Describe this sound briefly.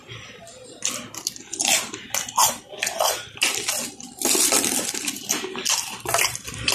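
Close chewing and crunching of crisp fried vegetable vadas (garelu).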